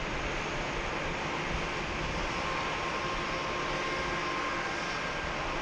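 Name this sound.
jet engine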